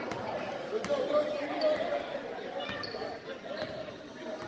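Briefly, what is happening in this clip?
Basketball bouncing and hitting a gym floor, with indistinct voices of players and spectators and a few short high squeaks, in a large echoing room.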